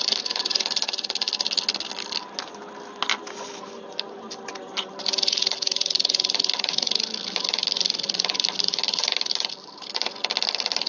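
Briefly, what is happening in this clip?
Epsom salt being worked down a plastic funnel into a motorcycle battery's cell with a small screwdriver.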